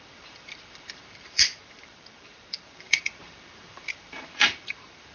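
Several short, sharp clicks from small hand tools being handled, the loudest about one and a half seconds in and again near the end.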